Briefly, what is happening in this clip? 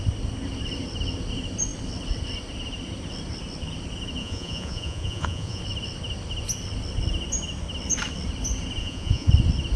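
A steady chorus of insects.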